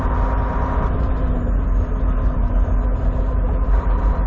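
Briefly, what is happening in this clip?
Transport truck driving on the highway, heard inside the cab: a steady rumble of engine and road noise.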